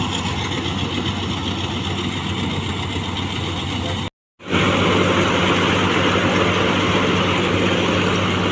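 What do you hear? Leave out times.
Sonalika 60 DI tractor's diesel engine running steadily under load, driving a Vikas mini combine harvester's belts, pulleys and threshing drum as it threshes rice.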